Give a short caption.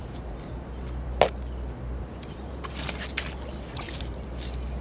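Shallow river water sloshing and splashing in short bursts.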